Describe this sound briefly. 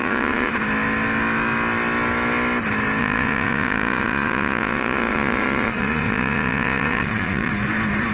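Onboard sound of a sports prototype race car's engine at racing speed, rising in pitch and dropping at each gear change.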